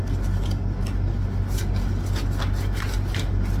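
A deck of tarot cards being shuffled and handled: short papery riffles and flicks, scattered and more frequent in the second half, over a steady low hum.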